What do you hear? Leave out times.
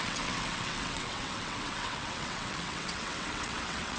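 Heavy rain falling steadily on a city street.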